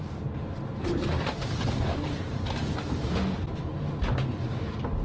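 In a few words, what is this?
handling noise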